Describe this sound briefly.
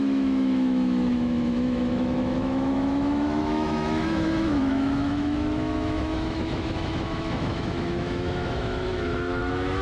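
BMW S1000RR's inline-four engine at racing speed, heard from on board. The revs fall in two long dips and climb back up.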